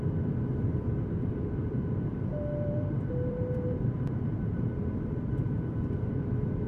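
Boeing 737-800 cabin ambience: the steady rumble and hiss of the air system with a faint electrical hum. About two and a half seconds in, a two-note high-low chime sounds.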